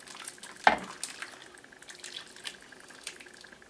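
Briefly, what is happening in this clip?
Thick sauce poured from a stainless-steel saucepan into a metal roasting tin, with soft pouring and dripping throughout. Three sharp metal knocks stand out.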